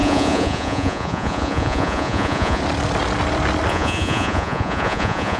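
Motorcycle riding along the road: a steady engine note under constant wind and road noise.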